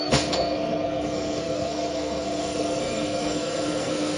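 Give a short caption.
Automatic double-head tube chamfering and boring machine running.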